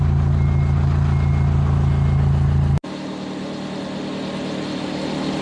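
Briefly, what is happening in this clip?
Rotary snow blower's engine running steadily and loudly.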